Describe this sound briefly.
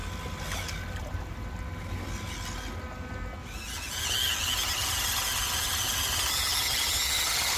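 WPL C24-1 RC crawler's little 180 brushed motor and gears whining at full throttle as its mud-coated tyres spin on a steep muddy bank.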